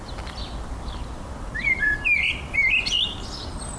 flintsbach, evening bird - flintsbach, evening bird, bicycle passing
recorded june 6, 2008. - project: "hasenbrot - a private sound diary"